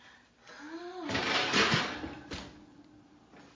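Disposable aluminium foil baking pan crinkling and scraping as it is lifted off an oven rack and set down on a countertop, with a knock or two, just after a brief hummed voice sound.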